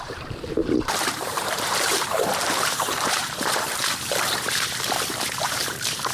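Footsteps splashing through ankle-deep water at the shoreline, starting about a second in, with many small clicks and rustles.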